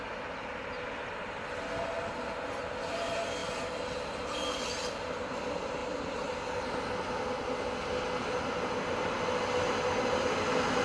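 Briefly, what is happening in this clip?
Several electric locomotives coupled together running past on the rails.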